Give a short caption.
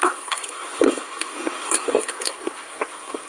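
Dry chunks of clay being chewed, a close run of irregular sharp crunches and clicks.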